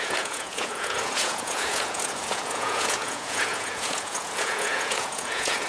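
Footsteps of a person walking, faint short steps about twice a second.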